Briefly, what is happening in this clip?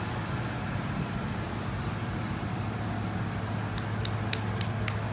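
Steady low background hum.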